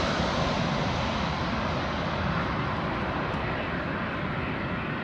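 Jet airliner's engines on final approach, heard from behind as it flies away: a steady engine noise fading throughout, its high hiss dying away first.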